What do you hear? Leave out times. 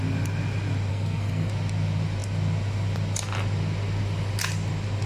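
A steady low hum.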